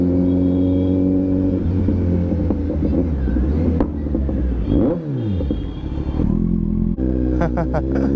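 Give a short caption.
Kawasaki Z900's inline-four with an aftermarket Arrow exhaust, ridden at low speed.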